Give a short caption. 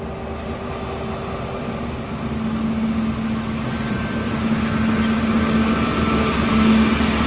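Diesel locomotives hauling an ore train, running steadily with a constant engine hum and wagon noise.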